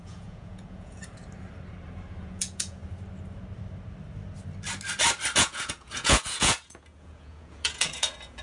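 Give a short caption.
Small steel pieces clinking, knocking and scraping against a steel anvil and vise as the stainless steel pipe casing is worked off a forge-welded tool-steel billet.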